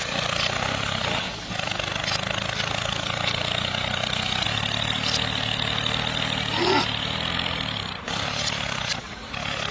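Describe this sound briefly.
Miniature DIY tractor running as it pulls a tine cultivator through sand: a steady low engine-like drone, broken by short dips a few times.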